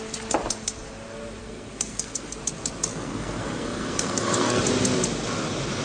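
Soft, sharp ticking in short runs of several clicks, recurring about every two seconds. From about three and a half seconds in, a car engine rises beneath it.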